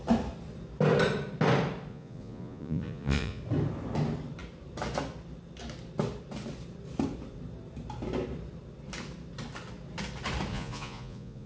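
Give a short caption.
Kitchenware being handled and put away: an irregular string of clinks and knocks.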